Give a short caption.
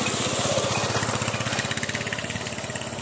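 A motorcycle approaches and passes on a dirt road.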